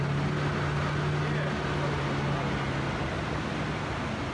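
Rushing mountain stream, with a Land Rover Defender 110's engine running low and steady as it drives down the dirt track; the engine tone drops away about three seconds in.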